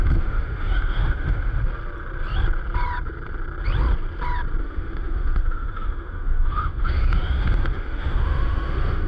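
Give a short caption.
Arrma Vorteks RC car heard from its own onboard camera: tyres rumbling over tarmac with wind on the microphone. The electric motor's whine rises and falls over and over as the throttle is worked.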